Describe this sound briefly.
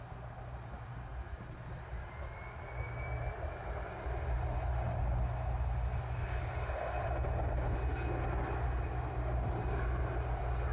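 Business jet turbofan engines whining and rumbling as the jets taxi.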